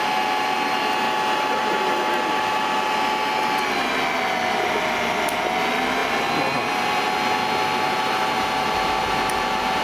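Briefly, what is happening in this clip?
Electric motor-generator set running with a steady high whine.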